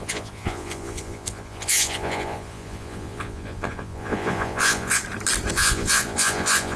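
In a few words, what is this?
ratchet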